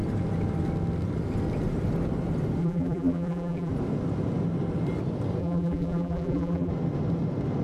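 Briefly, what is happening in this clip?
Boeing 777-200 jet engines at takeoff thrust, heard inside the cabin: a loud, steady rumble through the takeoff roll and climb-out.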